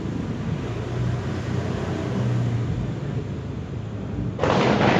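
Thunder: a low, steady rumble, then about four and a half seconds in a sudden loud crash as a nearer thunderclap breaks.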